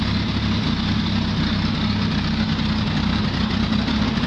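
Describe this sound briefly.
1981 Dodge D150's 225 slant-six engine idling steadily with the hood open, freshly fitted with a new intake/exhaust manifold gasket.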